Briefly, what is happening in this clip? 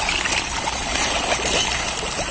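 Shallow water trickling and sloshing with many small irregular splashes as hands grope through floating water hyacinth.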